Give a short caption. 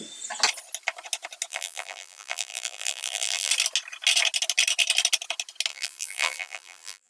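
Metal clinks and rattles of a wrench working a nut on the threaded steel rod of a homemade wooden vise, mixed with wooden parts knocking and sliding.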